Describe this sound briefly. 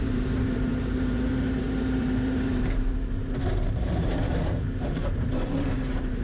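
John Deere 85G excavator's diesel engine running at a steady throttle, heard from inside the cab, while the arm and bucket dig soil; a constant hum holds the same pitch throughout, with small swells in level.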